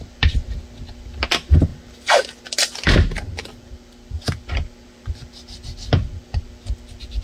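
Blue painter's tape being pulled and pressed down by hand to hold foam blocking on a pistol mold: irregular scratches and light clicks of handling, with two longer tape rasps in the middle, the loudest.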